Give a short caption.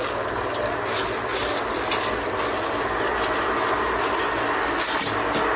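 Steady background noise with faint scattered ticks.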